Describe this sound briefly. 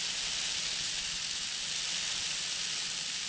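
Steady rush of airflow over a flexwing microlight trike, with the trike's engine droning steadily underneath.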